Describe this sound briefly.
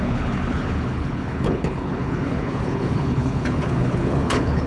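Handling noises of a 2016 Toyota Vios as its bonnet is opened.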